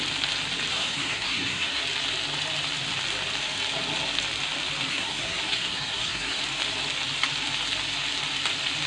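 Sliced onions and chopped garlic sizzling steadily in hot oil in a metal wok, with a faint click now and then.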